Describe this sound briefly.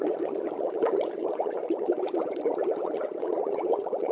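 Fish tank bubbles: a steady, dense bubbling with many small pops.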